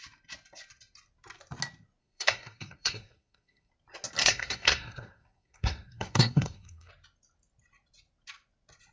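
Small metal clicks, rattles and taps of a plug wrench on a chainsaw's engine as the spark plug is screwed into the cylinder and the plug cap is fitted. The sounds come in irregular clusters, the loudest a little after halfway.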